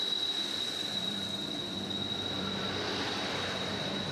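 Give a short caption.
Class 150 Sprinter diesel multiple unit pulling out of the station, its diesel engines running as it rolls past and draws away, with a steady high-pitched whine over it.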